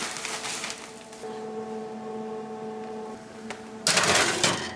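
Plastic bag crinkling as chicken pieces are tipped out onto a metal baking sheet, then, about four seconds in, a loud half-second scrape as the baking sheet slides onto the oven rack. A steady hum runs beneath from about one and a half seconds in.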